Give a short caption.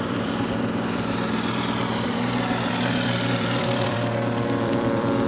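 Single-engine floatplane on its takeoff run across the water, its piston engine and propeller at full power in a steady drone.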